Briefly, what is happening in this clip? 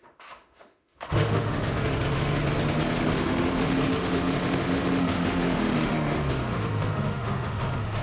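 Yamaha RZ350's freshly rebuilt two-stroke parallel-twin engine running during carburettor tuning.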